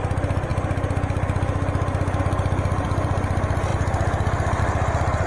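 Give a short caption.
Case 444 garden tractor's single-cylinder Kohler engine running steadily under load, its mower deck engaged and cutting grass.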